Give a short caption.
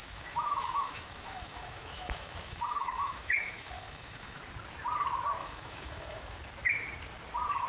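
Steady high-pitched insect drone.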